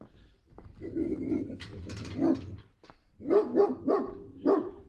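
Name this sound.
dog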